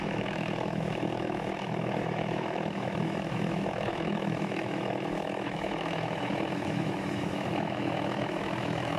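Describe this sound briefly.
Hughes 369D helicopter hovering overhead, the steady beat of its main rotor over the whine of its Allison 250 turboshaft turbine.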